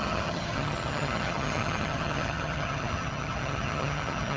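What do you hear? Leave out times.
John Deere 310J backhoe's 4045DT four-cylinder turbo-diesel running, with a high whine whose pitch drops and rises several times.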